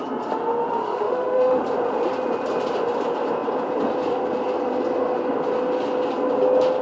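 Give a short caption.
Munich R2.2 low-floor tram pulling away from a stop. Its electric traction drive gives a whine that rises slowly in pitch as the tram gathers speed, over steady wheel-and-rail running noise with a few light clicks.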